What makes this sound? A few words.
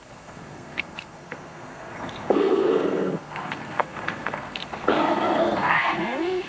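coyote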